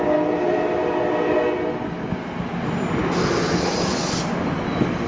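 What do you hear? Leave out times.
NJ Transit ALP-45DP locomotive's Nathan K5LA five-chime air horn blowing a series of extremely loud long and short blasts for the road crossings, over the rumble of the approaching train.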